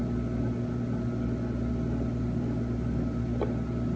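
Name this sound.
aquarium equipment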